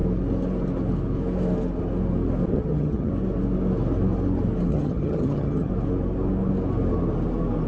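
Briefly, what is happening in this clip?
Cub Cadet zero-turn riding mower's engine running steadily at an even pitch while mowing.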